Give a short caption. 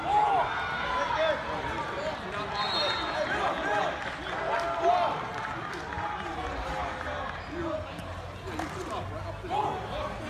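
A sideline crowd of spectators and players shouting and cheering over one another, with some clapping.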